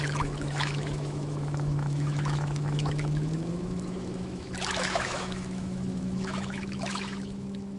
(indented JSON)
{
  "title": "Helsinki, Finland - Rowing to Vartiosaari",
  "date": "2012-09-07 14:09:00",
  "description": "Rowing to Vartiosaari. Vartiosaari is an island only accessible by boat. Island has some residents, who live there all year round, summer residents and couple of artist studios.\nRecorded by the 1st mate: Milos Zahradka. Rowing by the captain: Erno-Erik Raitanen. Recorded with Zoom H2 on a nice and warm sunny autumn day.",
  "latitude": "60.18",
  "longitude": "25.07",
  "altitude": "1",
  "timezone": "Europe/Helsinki"
}